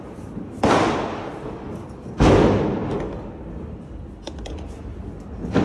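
Three loud firecracker bangs, each echoing and fading over about a second, the middle one the loudest, with a few faint crackles between the second and third.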